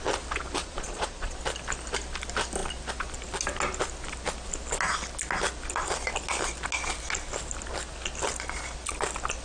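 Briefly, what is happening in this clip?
Close-miked chewing and biting: a person eating dumplings and rice cakes from a spicy dumpling soup, a dense run of small mouth clicks.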